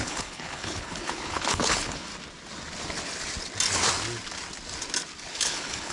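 Footsteps crunching through dry leaf litter and brushing through leafy undergrowth, with louder crackles of leaves and stems about one and a half, three and a half and five and a half seconds in.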